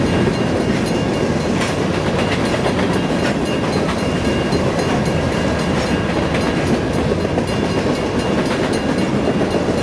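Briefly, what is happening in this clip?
Covered hopper cars of a freight train rolling past: a steady rumble and clatter of steel wheels on the rail joints.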